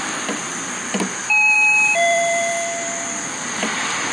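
Panasonic intercom doorbell chiming once: a two-note ding-dong, a higher note followed by a lower one that fades over about a second. A couple of faint clicks come before it.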